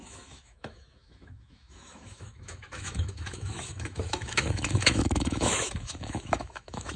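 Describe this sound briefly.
A bulldog snuffling and breathing hard close to the microphone.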